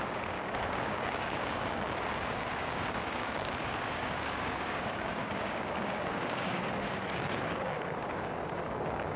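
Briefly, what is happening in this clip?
Motorcycle riding at road speed: heavy wind rushing over the microphone, with the engine running underneath and rising and falling slightly.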